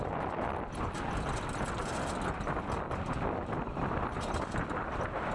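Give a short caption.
Wind blowing across the microphone: a loud, steady rush of noise with a heavy low rumble.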